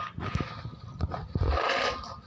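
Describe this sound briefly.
Paddy-field snails poured from a plastic bag into a stainless steel bowl.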